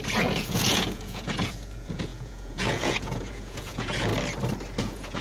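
Snow being swept off a car's windshield by a bare hand: irregular rustling, scraping sweeps over a steady low hum.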